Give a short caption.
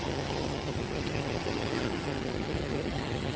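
Small surf breaking and washing up over a sandy, pebbly shore, with wind rumbling on the microphone.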